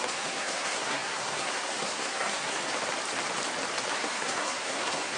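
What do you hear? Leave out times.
Steady rainfall.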